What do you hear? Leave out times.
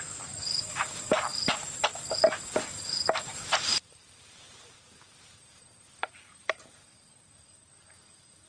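Insects chirping.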